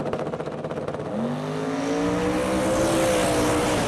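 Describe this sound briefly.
Twin-turbo 427 cubic inch LS-based V8 on methanol in a Holden VL Calais drag car.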